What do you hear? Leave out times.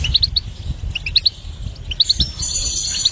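European goldfinch singing: a continuous run of rapid twittering phrases of short high notes.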